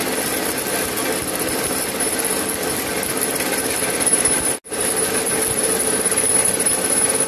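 Whole roasted rice grains pouring out of a plastic bag into a plastic basin: a steady, loud rushing rattle. It drops out for an instant about four and a half seconds in and cuts off just before the end.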